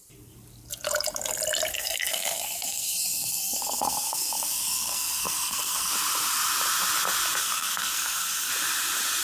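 Fanta orange soda poured from a can into a glass mason jar over ice. The pour starts about a second in, splashing, with a tone that rises for a couple of seconds. It then settles into a steady fizzing hiss with occasional small clicks.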